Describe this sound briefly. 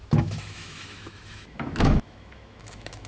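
Groceries being handled and put away on fridge and cupboard shelves: an irregular run of knocks, clunks and packaging rustles as packs are set down and shifted.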